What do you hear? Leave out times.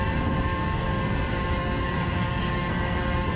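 Tuned two-stroke moped engine with a Polini cylinder kit and BOOST cylinder head, running flat out at a steady high-revving note.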